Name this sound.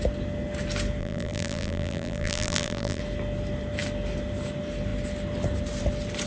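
kitten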